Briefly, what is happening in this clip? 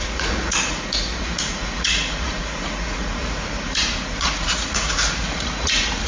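Someone eating by hand from plastic food containers: scattered sharp clicks and taps, about ten, spread irregularly, over a steady low hum.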